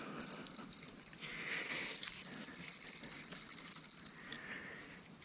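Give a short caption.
Insects calling outdoors at night, a steady high-pitched trill that pulses slightly and carries on throughout. Over it come intermittent faint rustling and scuffing.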